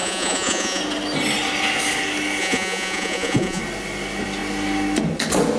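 Steady electric hum from a Schindler hydraulic elevator, briefly broken partway through. Two sharp clicks come about a second before the end.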